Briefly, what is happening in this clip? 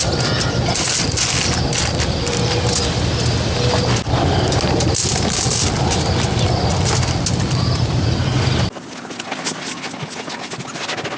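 Handfuls of damp, crumbly bentonite-based refractory mix dropped and pressed by hand into a wooden mold: irregular gritty crunches and pats.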